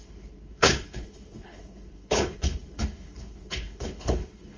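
Kitchenware knocking and clattering on a counter as it is handled. There is one loud knock about a second in, then five more sharp knocks in the second half.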